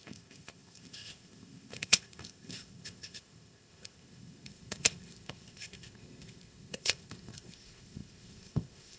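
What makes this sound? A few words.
knife cutting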